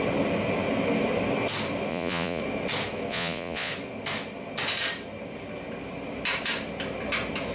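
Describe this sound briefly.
Hand hammer striking a red-hot steel bar on a steel anvil, bending it into a right-angle L over the anvil's edge.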